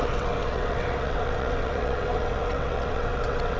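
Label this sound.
electrical hum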